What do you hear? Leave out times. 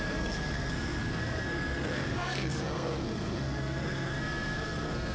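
Turbine engine and rotor of a tour helicopter running steadily, heard from inside the cabin: a steady high whine over loud low noise. Voices break in now and then.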